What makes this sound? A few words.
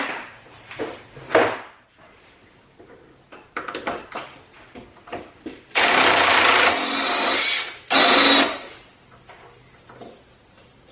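impact wrench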